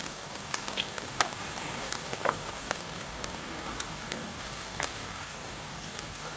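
Skewered catfish chunks sizzling over glowing charcoal: a steady hiss with scattered sharp crackles and pops. The metal skewers clink as they are turned on the grill.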